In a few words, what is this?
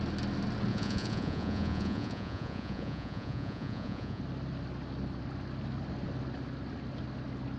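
outboard motor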